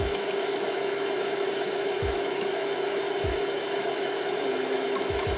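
Minced meat sizzling in a hot frying pan while being stirred and turned with a wooden spatula, over a steady low hum.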